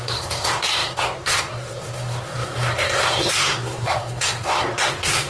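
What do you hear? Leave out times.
Steel trowels clinking and scraping: wet plaster scooped from a bucket with a small trowel and spread on a wall with the flat side of a notched trowel. Quick clicks and taps.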